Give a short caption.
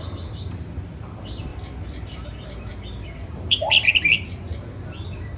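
Red-whiskered bulbul singing.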